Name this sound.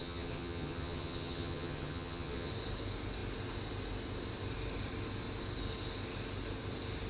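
spray gun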